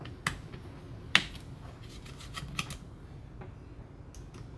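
A scattering of light clicks and taps from hands working the rubber grips loose on a paintball marker's frame, the sharpest about one and a half seconds in.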